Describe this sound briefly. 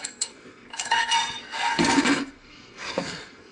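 A metal utensil clinking and scraping against a dish in a string of irregular clinks, some briefly ringing, as vinaigrette is emptied out over a salad.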